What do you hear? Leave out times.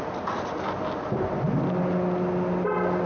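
Atlas 1311 UV flatbed printer's carriage lift motor running during the automatic head-height detection, lowering the print carriage.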